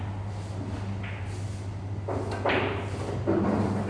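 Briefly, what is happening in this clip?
Pool balls clacking sharply a few times.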